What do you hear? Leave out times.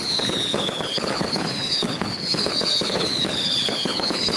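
Aerial fireworks going off in a dense barrage of bangs and crackling.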